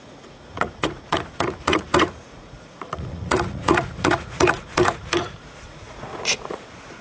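Hammer blows driving a retaining pin out of an old brake master cylinder to free its reservoir. There are two quick runs of about six sharp strikes each, then one more strike near the end.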